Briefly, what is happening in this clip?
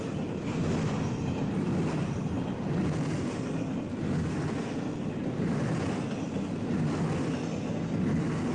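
A train's cars rolling past close by, their wheels clicking over the track in a steady, even rhythm over a continuous rumble.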